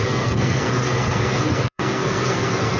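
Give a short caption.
Steady hum of running workshop machinery: an even noise with a few faint held tones.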